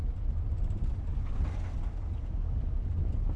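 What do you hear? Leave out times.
Cab-interior sound of a 1984 Daihatsu Hijet 1000 driving: its three-cylinder engine running under a deep, steady road rumble with wind noise, and a couple of brief knocks.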